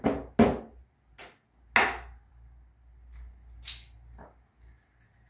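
An egg knocked against the rim of a plastic mixing bowl to crack it: three quick knocks in the first second and a louder one about two seconds in, then fainter clicks as the shell is pulled apart.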